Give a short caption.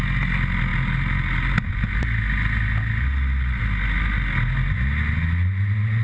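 Superbike engine heard from onboard: a steady engine hum.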